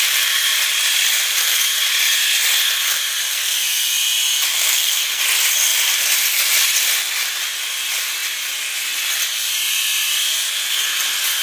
Shaver, Cheap Rotary shaver, In hand and in use.
Chin, Beard, Rotary, Buzzing, Clipper, Clean, arm-pit, Buzz, Hair, Battery-Operated, Hum, Shave, Legs, Electric, Hair-cut, Stubble, Shaver